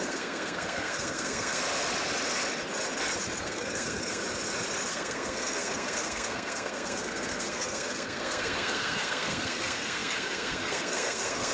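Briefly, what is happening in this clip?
Loud, steady rush of wind over the microphone mixed with the rumble of a drift trike's hard plastic-sleeved rear wheels rolling and sliding on asphalt at speed downhill.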